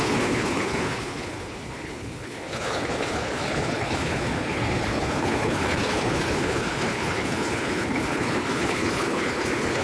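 Sea waves washing in, with wind buffeting the microphone; the rush eases briefly about a second in.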